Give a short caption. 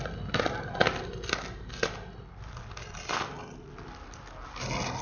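Black plastic mailer bag being cut with a small blade and torn open by hand, the plastic crinkling and ripping in many short, irregular crackles.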